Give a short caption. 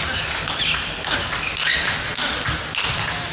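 Table tennis rally.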